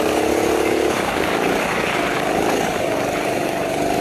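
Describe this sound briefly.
Kart engine heard from onboard, revving up with a climbing pitch on the straights and dropping off sharply when the throttle lifts for corners, several times over.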